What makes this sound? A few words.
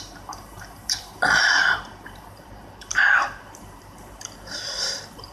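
human breath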